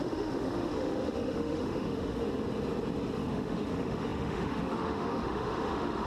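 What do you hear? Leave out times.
Loud, steady rushing roar of the air blast driving a cupola furnace, turned up to make the furnace hotter.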